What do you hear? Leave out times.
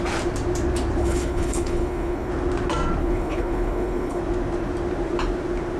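Scattered metal clinks and knocks as steel rack parts are handled and fitted, over a steady low hum.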